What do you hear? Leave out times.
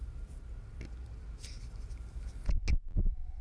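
Handling noise: scattered light clicks and taps as hands work the small metal clasp and hinges of a wooden box.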